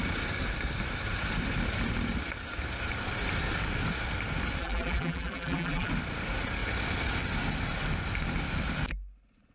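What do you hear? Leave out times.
Dirt bike running at speed on a dirt track, its engine buried in a loud, steady rush of wind and riding noise.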